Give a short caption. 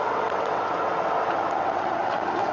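Jeep Cherokee XJ running at low speed as it crawls off-road through brush, with sharp snaps and cracks of twigs and dead branches breaking under the tyres and against the body.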